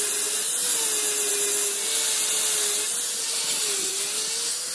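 Angle grinder with an abrasive flap disc sanding the face of a steel motorcycle brake disc: the motor's steady whine wavers slightly as the disc is pressed on, over a continuous hiss of abrasive on metal.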